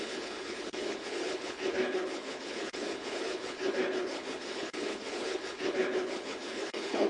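Spirit box radio sweeping through stations: a steady rasping static, with faint clicks and short louder bursts about every two seconds.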